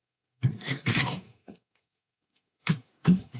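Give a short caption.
Rotary cutter rolling along a quilting ruler, cutting through thick wool wadding on a cutting mat. It comes in short bursts of crunching and clicking, separated by pauses as the cutter and ruler are moved along.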